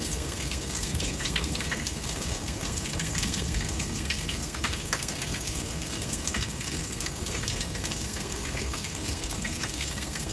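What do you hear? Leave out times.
Steady rain falling.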